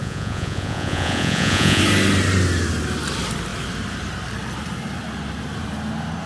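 A motor vehicle driving past on the highway: its engine and tyre noise build to a peak about one and a half to two and a half seconds in, then fade as it moves away.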